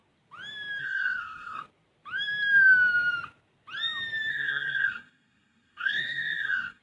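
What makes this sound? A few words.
kitten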